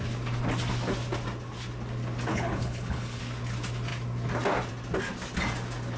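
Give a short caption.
Kitchen storage being opened and shut while food is put away: a few sharp knocks and bumps of doors and containers.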